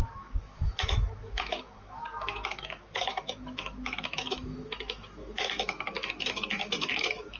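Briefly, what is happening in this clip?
Typing on a computer keyboard.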